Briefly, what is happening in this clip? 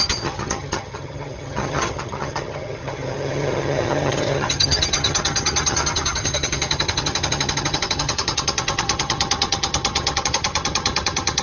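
Hydraulic breaker on a skid-steer loader hammering into concrete steps, a rapid, steady run of blows over the loader's running engine. The hammering stops briefly a few times.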